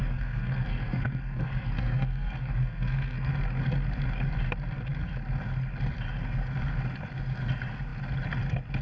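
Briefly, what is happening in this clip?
Steady rumble and rattle of a mountain bike rolling over a rough gravel forest trail, picked up by a camera mounted on the bike, with frequent small clicks and knocks.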